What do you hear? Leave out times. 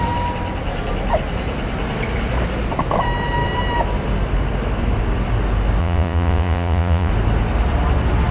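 City street traffic ambience: a steady low rumble of passing vehicles.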